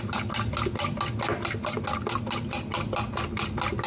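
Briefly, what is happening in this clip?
Fork beating eggs in a ceramic bowl.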